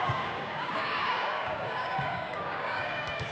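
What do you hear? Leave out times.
Hubbub of a hall with several volleyball games going on at once: many overlapping voices of players and spectators, with volleyballs being struck and bouncing on the courts.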